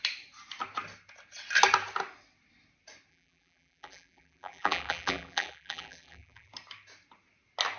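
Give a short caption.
Irregular metal clicks and clatter of a distributor being handled: lifted out of the engine, its shaft turned by hand, and worked back down into the camshaft's helical drive gear.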